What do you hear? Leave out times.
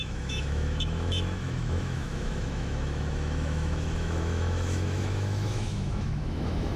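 Yamaha motor scooter's engine running as it rides along the road, with wind buffeting the microphone.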